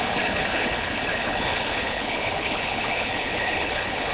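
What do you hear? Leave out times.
Steam locomotive No. 30926, a Southern Railway Schools class 4-4-0, moving slowly with a steady hiss of steam escaping from its open cylinder drain cocks.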